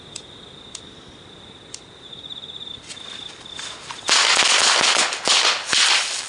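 A stack of Double Happy firecrackers going off: a rapid, irregular string of sharp bangs, beginning a little past halfway and lasting about two and a half seconds.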